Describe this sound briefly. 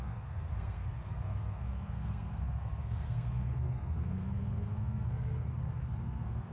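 2003 Mercedes-Benz SL500's V8 idling steadily, a low exhaust rumble. Insects chirp steadily high above it.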